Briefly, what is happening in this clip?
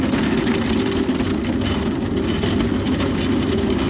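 Steady, continuous engine and road noise of a vehicle on the move, heard from inside, with the sound weighted to the low end and no marked changes.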